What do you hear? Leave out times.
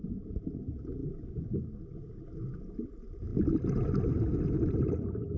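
Breathing through a snorkel.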